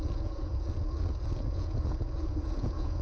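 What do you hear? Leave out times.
Wind rushing over the microphone of a bike-mounted action camera as the bicycle rolls along the road, with a steady rumble and hum from the tyres.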